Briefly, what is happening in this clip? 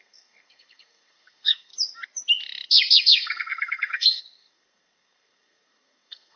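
A songbird singing two similar phrases, each a few varied notes running into a fast trill of repeated notes.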